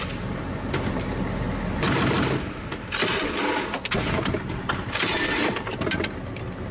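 Turret-mounted machine gun firing several short bursts, about one to two seconds apart, heard from inside the armoured vehicle, over the steady rumble of the vehicle's running engine.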